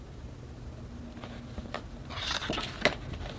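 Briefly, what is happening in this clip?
Packaging handled by hand during an unboxing.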